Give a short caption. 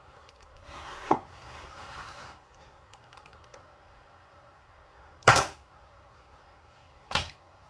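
Pneumatic air stapler driving staples into a pine frame corner: four sharp shots at uneven intervals, with a short hiss between the first two.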